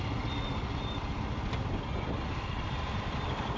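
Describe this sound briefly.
Royal Enfield Himalayan single-cylinder motorcycle engine running as the bike rolls slowly, heard from the bike itself with wind noise on the microphone.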